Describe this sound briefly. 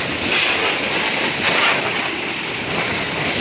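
High-pressure water jet from a spray hose hissing steadily as it rinses a motorbike, splattering on the bodywork and wet ground with louder spatters now and then.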